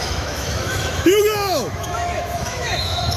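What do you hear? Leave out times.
Basketball game on a hardwood gym court: the ball bouncing, with the voices of players and spectators carrying around a large echoing hall.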